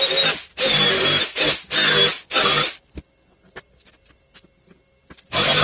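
Small handheld corded power tool running in short bursts of about half a second to a second each, a high whine over a low buzz, as it works on wood. It stops about two and a half seconds in, leaving only a few faint clicks, and starts again in short bursts near the end.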